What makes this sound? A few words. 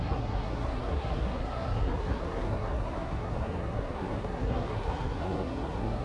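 ocean waves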